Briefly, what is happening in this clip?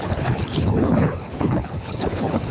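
Wind buffeting the microphone on a moving motorcycle, with the bike's engine and road noise underneath in a steady, gusting rush.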